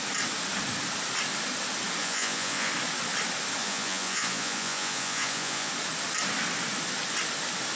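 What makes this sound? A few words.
clock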